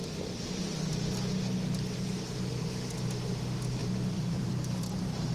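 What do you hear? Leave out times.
Jet boat engine running steadily.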